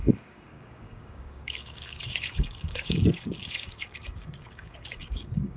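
Liquid filter cleaner poured from a bottle into a bucket of water holding a pool cartridge filter, splashing and trickling for about four seconds from about a second in. Before it come a couple of sharp knocks as the bottle is opened.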